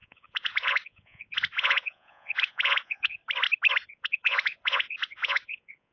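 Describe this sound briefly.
Common quail calling: rapid series of short, sharp, high notes repeated over and over.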